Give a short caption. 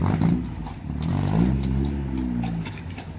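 Street traffic: a motor vehicle's engine running steadily close by.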